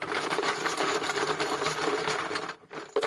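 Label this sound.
poker chips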